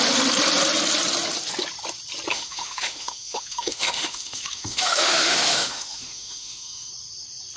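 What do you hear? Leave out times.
Liquid fertilizer solution poured into a galvanized metal watering can.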